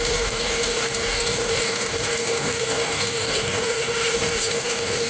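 Electric arc welding on a loader bucket's steel cutting edge: the arc gives a steady crackling hiss, with a steady mid-pitched tone running beneath it.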